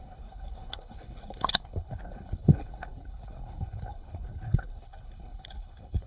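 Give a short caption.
Muffled underwater sound picked up by a submerged action camera.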